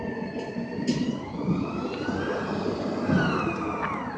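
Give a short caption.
Curbtender G4 garbage truck working up the street: a pitched whine from its engine and hydraulics rises slowly in pitch, holds.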